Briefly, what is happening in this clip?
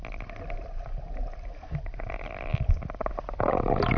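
Muffled underwater rumbling and crackling water noise.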